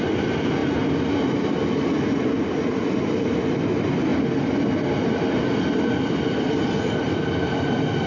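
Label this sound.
train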